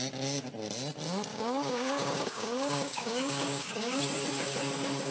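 Racing car engine sound, starting abruptly and accelerating hard: its pitch climbs and drops back about every half second as it shifts up through the gears, with a noisy hiss over it.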